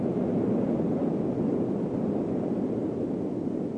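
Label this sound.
wind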